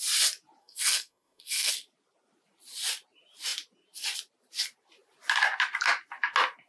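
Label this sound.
razor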